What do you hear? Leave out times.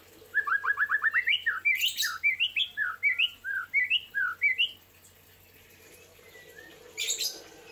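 White-rumped shama (murai batu) calling in a cage: a fast run of rising notes.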